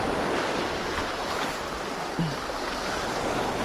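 Sea surf washing and breaking over the boulders of a rocky shore, a steady rush of water. About two and a half seconds in there is a single short sound that falls in pitch.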